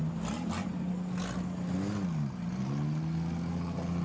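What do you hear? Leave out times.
Banger racing cars' engines being revved, the pitch swinging up and down with the throttle.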